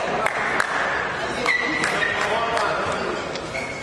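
People talking in a large sports hall, with a couple of sharp taps about half a second in.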